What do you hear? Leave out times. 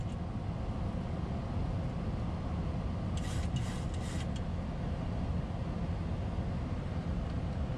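Steady flight-deck noise of a Boeing 737-800 in flight on approach: a constant low rumble of airflow and engines.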